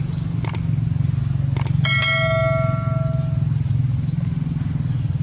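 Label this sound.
metal clang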